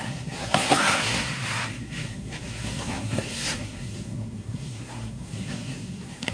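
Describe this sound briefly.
Embroidery thread drawn through fabric stretched in a hoop.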